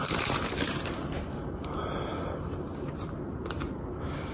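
A trading-card pack's plastic wrapper torn open and crinkled during the first second, then faint rustling and light ticks as the cards are handled.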